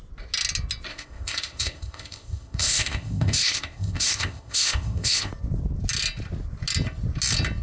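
Ratcheting combination wrench clicking in short bursts, about two a second, as it runs the nut down onto a sway bar link stud.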